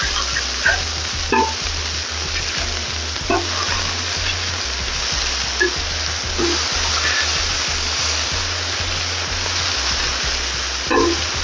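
Beef smash burger patties sizzling steadily on a hot Blackstone flat-top griddle as they are flipped. A metal spatula scrapes under them and clicks on the steel plate a few times.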